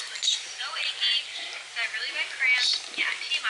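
Soft, quiet whispering, with a few faint high-pitched voiced sounds about half a second in and again between one and a half and two and a half seconds in.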